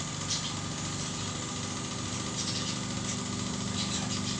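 Steady low mechanical hum, like a small engine or motor running, with a few faint clicks. A brief rising, voice-like sound comes near the end.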